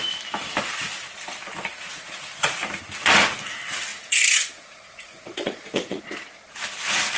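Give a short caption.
Plastic bag of ion-exchange resin crinkling and rustling as it is opened and handled, with a few sharp clicks.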